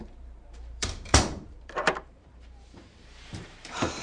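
A door shutting: a few knocks and clunks, the loudest a thud about one and a half seconds in.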